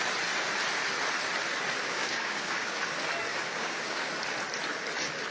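Audience applauding steadily, easing slightly toward the end.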